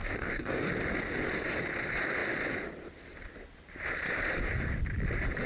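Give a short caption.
Skis scraping across hard-packed snow through two long turns.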